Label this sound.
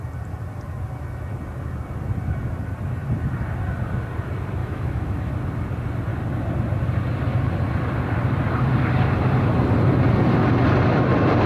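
freight train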